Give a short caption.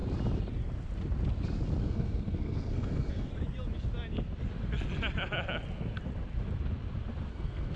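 Wind buffeting a camera microphone in flight under a tandem paraglider: a steady, heavy rush of airflow, strongest in the low range.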